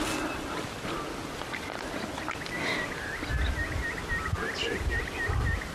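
A bird calling in a faint run of short, evenly spaced chirps, about four a second, starting about three seconds in and lasting roughly three seconds. Low dull thumps sit underneath.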